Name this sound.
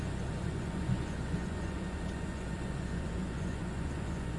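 engine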